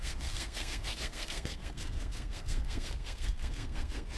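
Hand saw cutting through a dead log, in quick, even back-and-forth strokes.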